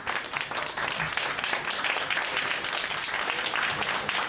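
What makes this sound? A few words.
applause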